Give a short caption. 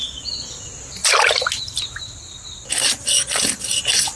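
Sharp clicks and scrapes in irregular bursts from a fish being worked on a wooden chopping board, over a steady high chirring of crickets.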